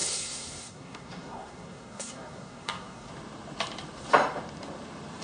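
A short hiss about a third of half a second in that fades within a second, the pressure being let out of a compression tester, followed by a few sharp clicks and knocks from handling the tester. The loudest click comes about four seconds in.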